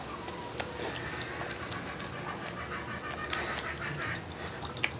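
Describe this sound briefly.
Close-up eating sounds.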